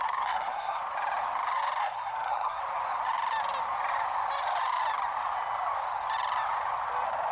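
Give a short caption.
A large flock of sandhill cranes calling: a dense, unbroken chorus of rolling calls.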